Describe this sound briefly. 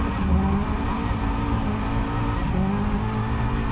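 A 2005 Subaru WRX STi's engine is held at high revs through donuts, with the tyres squealing and skidding as they spin on the asphalt.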